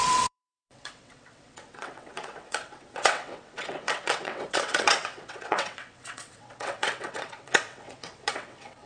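A brief burst of TV static hiss with a steady beep, cut off sharply. Then a cassette is handled and loaded into a National portable cassette recorder: irregular plastic clicks and rattles of the cassette door, the tape and the piano-key buttons.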